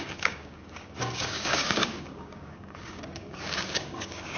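Paper pages of a picture book being turned and handled, rustling softly in three short spells.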